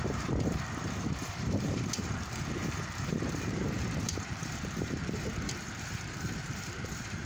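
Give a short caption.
Wind buffeting the microphone of a moving rider, a steady low rumble.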